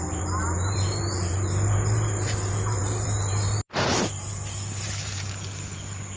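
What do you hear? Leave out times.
Insects buzzing in a steady high-pitched drone.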